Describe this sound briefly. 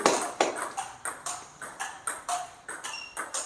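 Table tennis rallies: the ball clicking back and forth between the paddles and the table in quick runs of hits, with short pauses between points.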